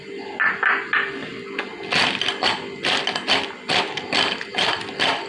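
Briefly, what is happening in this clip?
Fried moong dal bajiyas knocking against a ceramic plate as they are tossed to coat them in chaat masala.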